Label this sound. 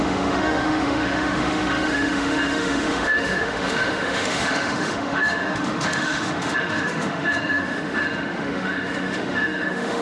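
train horn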